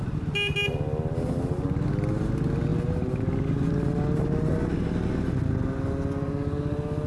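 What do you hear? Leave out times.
Triumph Speed 400 single-cylinder engine accelerating through the gears, its pitch climbing in steps with each upshift over steady wind and road noise.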